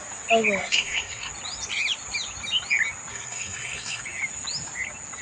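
Wild birds chirping: many short, separate calls and quick sweeps, over a steady high-pitched drone.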